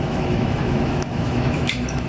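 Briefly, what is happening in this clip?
Several light clicks and taps of kitchen things being handled at a counter.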